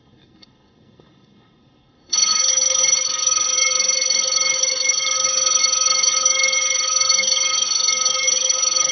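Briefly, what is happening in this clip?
Railway level crossing warning bell ringing steadily, warning of an approaching train.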